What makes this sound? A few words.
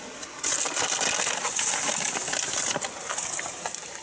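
gravel crunching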